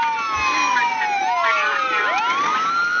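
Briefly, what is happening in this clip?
Several police car sirens wailing at once, their rising and falling tones overlapping.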